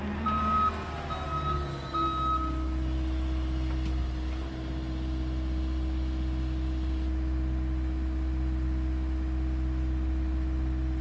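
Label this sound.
track loader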